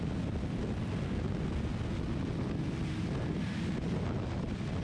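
Heavy wind noise buffeting the microphone at riding speed, over the steady running of a Honda CBR250R's single-cylinder engine.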